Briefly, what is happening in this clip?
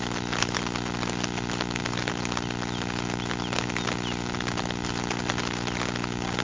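A small engine or motor running steadily nearby, a constant hum of several even tones, with light rain pattering on the water.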